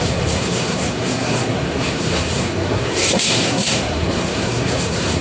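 Marker pen writing on a whiteboard, faint strokes. Two short, louder sounds come close together a little past halfway.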